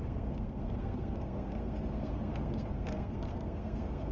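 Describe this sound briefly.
Car engine and road noise heard from inside the cabin as the car pulls away and drives along a street.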